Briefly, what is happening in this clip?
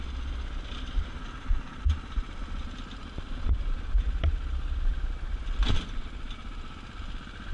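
An off-road go-kart's small engine runs as the kart drives over rough ground, under a steady low rumble.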